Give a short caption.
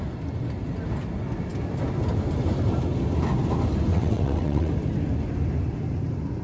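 Vintage electric tram rolling past close by, its wheels rumbling on the rails.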